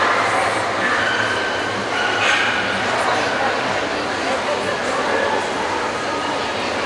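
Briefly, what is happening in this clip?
Dogs barking and yipping over a steady babble of crowd voices.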